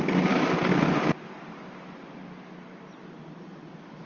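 Steady background hiss of room noise that cuts off abruptly a little over a second in, leaving only a faint hiss.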